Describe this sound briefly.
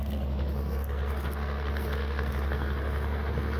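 Zetor tractor's diesel engine running steadily under load as it pulls a four-furrow reversible plough through the soil, a deep continuous drone.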